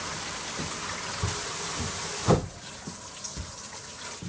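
Shower heads and bath taps running at full flow from an accumulator-fed supply, then shut off by hand. The spray noise drops sharply after a knock about two and a half seconds in, and the last of the flow stops near the end, with a few low thuds from the taps along the way.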